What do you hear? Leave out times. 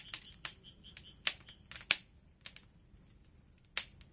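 Wood fire crackling: irregular sharp pops and snaps from the burning firewood.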